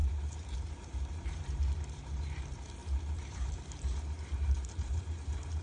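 A low rumble surging unevenly, with faint scratchy clicks from periodical cicadas crawling over one another in a cup.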